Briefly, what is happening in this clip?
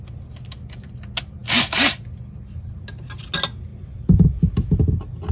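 Power drill boring holes in the boat.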